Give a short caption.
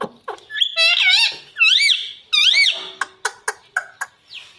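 Indian ringneck parakeets calling.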